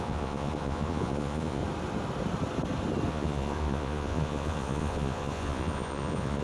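Steady low rumbling background noise, with one sharp click about two and a half seconds in.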